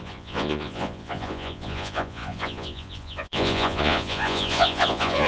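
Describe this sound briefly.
A flock of chickens clucking, many birds calling over one another.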